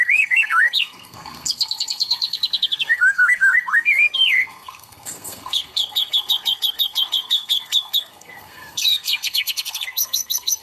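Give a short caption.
White-rumped shama (murai batu) giving its fast rattling kretekan call, the rattle used to provoke rival shamas into singing. There are several runs of rapid repeated notes.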